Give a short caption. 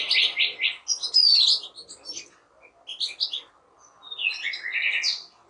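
Chorus of finches (European goldfinch, European greenfinch and Eurasian siskin) singing: twittering chirps and rapid rattling trills in bursts with short pauses between.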